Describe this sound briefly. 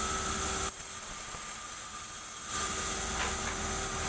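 Band sawmill running, its blade sawing through a durian log, with a steady whine over a hissing rasp.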